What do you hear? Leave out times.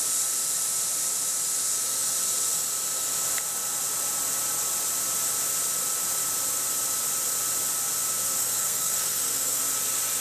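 Steady hiss of a compressed-air spray gun blowing dense water mist, together with the running fan of a PWR oil mist collector, and a thin steady tone above them.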